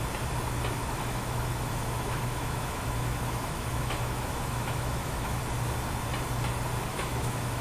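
Steady low electrical hum and hiss from the recording microphone, with faint irregular ticks from a pen stylus tapping on a writing tablet while words are written.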